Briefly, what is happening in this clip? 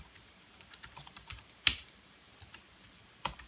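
Keys of a computer keyboard being typed at an unhurried, uneven pace, a password being entered, with a few harder keystrokes standing out.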